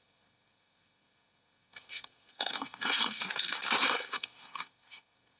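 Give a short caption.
Clear acrylic diamond-painting pieces being handled and fitted together: scraping and clicking of plastic on plastic.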